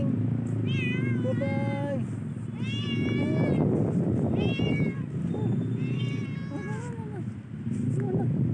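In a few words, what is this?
cat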